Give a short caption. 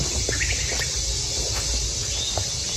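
Steady high-pitched chorus of insects, with a few short bird chirps scattered through it over a low rumble.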